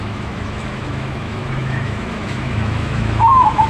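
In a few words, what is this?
zebra dove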